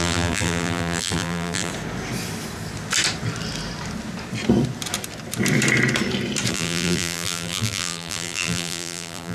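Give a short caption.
Scattered small clicks and taps of screws and plastic parts being handled and fitted into the plastic chassis of a Philips D6350 cassette recorder during reassembly.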